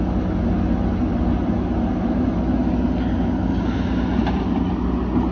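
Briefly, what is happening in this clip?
Diesel engines of backhoe loaders and dump trucks running together in a steady, continuous drone as the backhoes dig and load soil.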